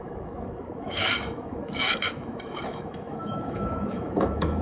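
Clear plastic pipe handled by gloved hands and fitted into a white PVC elbow: two short scrapes of plastic rubbing about a second and one and a half seconds in, then a few light plastic clicks and taps.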